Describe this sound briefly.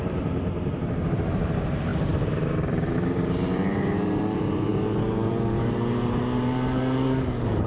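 Moped scooter engine running under way, its pitch rising and falling with the throttle, over a steady rush of wind on the microphone.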